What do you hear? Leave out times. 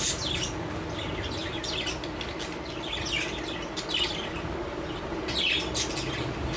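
Small pet parrots in a cage chirping and squawking: short, sharp calls scattered irregularly, several at a time, over a steady low hum.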